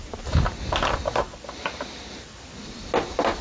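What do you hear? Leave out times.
Handling noise from a plastic-bodied chainsaw on a workbench: scattered clicks, scrapes and knocks of hands and parts against the housing and bench.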